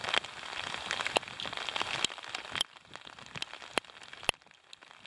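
Rain falling, with sharp, irregular ticks of raindrops striking close to the microphone. The patter thins out about halfway through.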